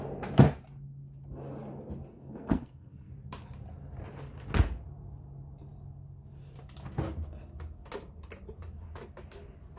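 A stainless French-door refrigerator being handled: its bottom freezer drawer pushed shut and the fridge doors opened, giving several knocks and thumps and then a run of light clicks.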